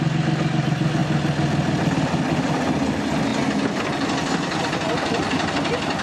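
Diesel engine of a small Barclay narrow-gauge locomotive running as it draws slowly up the line. The low engine note holds steady for about three seconds, then turns rougher and less even.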